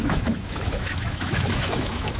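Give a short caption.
Wind buffeting the microphone on a small boat at sea over a low steady rumble.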